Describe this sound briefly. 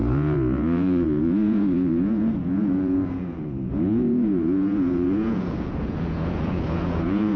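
Motocross dirt bike engine, heard close from the rider's helmet, revving up and falling back again and again as the rider works the throttle and gears around the track.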